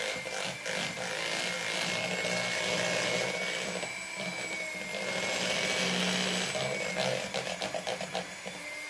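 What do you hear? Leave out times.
Electric hand mixer running at a steady speed, its beaters churning a thick chocolate icing mix in a bowl, with a motor whine.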